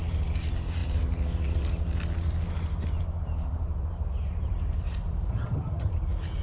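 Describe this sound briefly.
Steel shovel digging into soft compost and soil, with irregular scrapes and knocks of the blade. A steady low rumble runs underneath.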